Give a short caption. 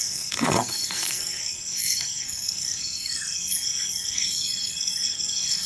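Night chorus of crickets and other insects in tropical forest.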